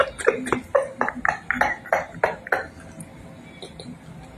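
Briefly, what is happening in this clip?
A woman's stifled laughter behind her hand.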